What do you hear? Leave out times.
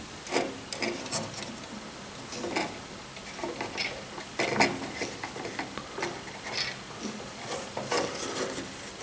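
Handling noise from a small wire-mesh live-catch mouse trap being set by hand.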